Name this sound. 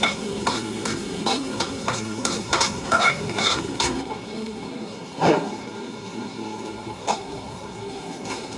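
frying pan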